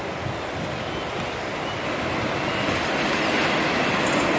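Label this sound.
train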